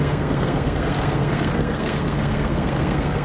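A steady engine drone, like aircraft noise overhead, with faint short clicks repeating every half second or so. It fades out at the very end.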